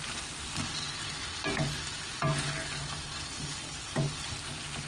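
Wooden spoon stirring diced potatoes and frozen spinach in a cast iron skillet, knocking against the pan four or five times over the steady sizzle of the frying masala.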